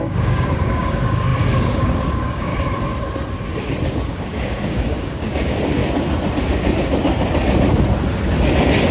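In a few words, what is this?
freight train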